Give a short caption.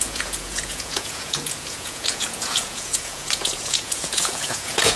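Pekingese puppy licking and smacking at a squeeze tube of paste treat: a run of small, wet, irregular mouth clicks and smacks.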